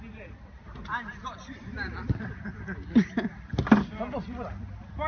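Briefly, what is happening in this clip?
Futsal ball being kicked and bouncing during play: sharp, irregular thuds scattered throughout.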